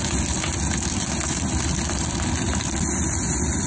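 Salmon fillet sizzling in hot oil in a nonstick frying pan, a steady hiss with frequent small pops and crackles of spitting fat.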